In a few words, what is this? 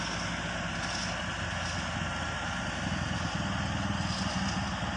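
motor grader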